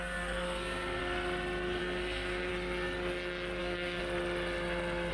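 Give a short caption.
Electric-powered Bo 105 Superscale 800 model helicopter with a Hacker 12S motor in flight: a steady whine of motor and rotors.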